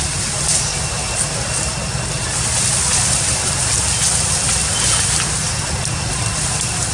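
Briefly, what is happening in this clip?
Outdoor ambience: a steady low rumble with scattered faint clicks and rustles.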